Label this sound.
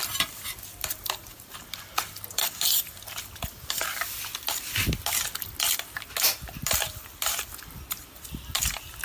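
steel bowl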